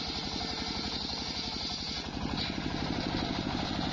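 Engine-driven circular sawmill ripping a mahogany log: the engine runs with a steady fast pulse under the continuous high whine of the blade cutting through the wood.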